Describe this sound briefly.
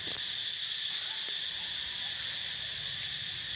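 Steady insect chorus, a continuous high-pitched drone.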